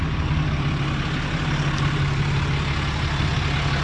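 A 2018 Ram 3500's 6.7-litre Cummins turbo-diesel idling steadily, a quiet idle for a diesel.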